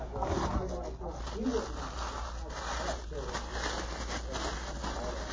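Crinkled packing paper rustling and a cardboard box being handled as it is unpacked, quiet and irregular.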